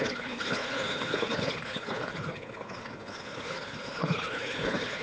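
Radio-controlled scale monster trucks racing on a dirt track, their motors running and tyres churning dirt. About four seconds in there is a single sharp thump as a truck lands off a ramp.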